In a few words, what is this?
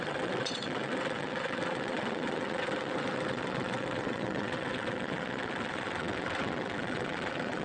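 tractor engine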